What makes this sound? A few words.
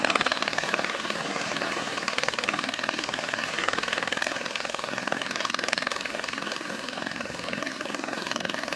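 motor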